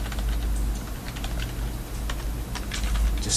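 Typing on a computer keyboard: a fast run of keystrokes, denser and louder near the end, over a steady low hum.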